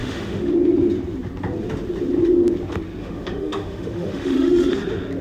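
Racing pigeons cooing, their low coos swelling up three times, with scattered light clicks among them.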